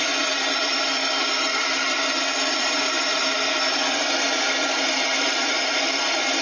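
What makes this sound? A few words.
heat gun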